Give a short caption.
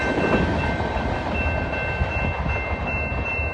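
Freight cars rolling past a grade crossing, wheels clacking over the rail joints with a heavy low rumble, while the crossing's warning bell rings steadily.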